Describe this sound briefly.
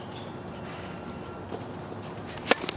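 Tennis practice on a hard court.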